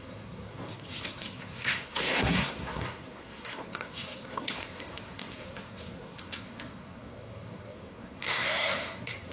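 Scattered clicks and knocks of a small cordless impact and intake-manifold bolts being handled, with a thump about two seconds in. Near the end, a brief run of the cordless impact spinning a bolt down, only snugging it.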